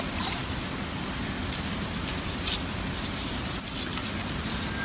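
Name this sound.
water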